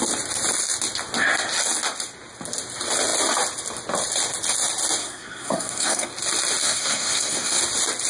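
Clear plastic wrap crinkling and tearing as it is pulled off a laptop's cardboard retail box, in a string of irregular crackles.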